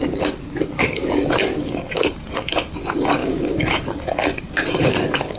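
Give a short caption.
Close-miked chewing of sushi: soft, wet mouth sounds with rapid sticky clicks throughout.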